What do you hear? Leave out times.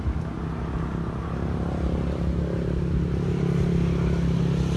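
A small engine running at a steady pitch.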